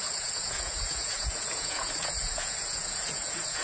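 A steady chorus of insects chirring in high-pitched bands, with a faint low thump about one and a half seconds in.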